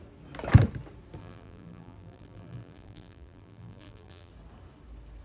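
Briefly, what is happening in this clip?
Card stock rustling and crinkling as a coiled paper quilled rose is handled and pressed onto a glued paper base.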